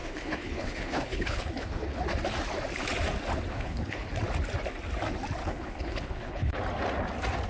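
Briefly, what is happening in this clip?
Wind buffeting the microphone and water splashing and slapping against the hull and outrigger floats of a Hobie Tandem Island sailing kayak moving through choppy sea.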